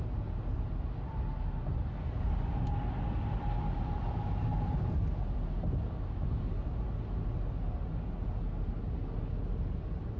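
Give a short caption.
Car driving at highway speed, heard from inside the cabin.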